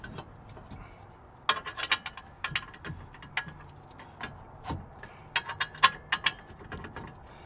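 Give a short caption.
Sharp metal-on-metal clicks and clinks in short clusters, some ringing briefly, as a Camaro's cast rear spindle is worked onto the CV axle splines and the lower control arm bolt is fitted.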